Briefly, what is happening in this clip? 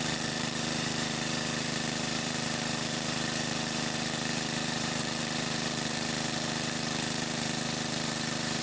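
Engine-driven water pump running steadily at constant speed while it drains the pond, its discharge pipe gushing water.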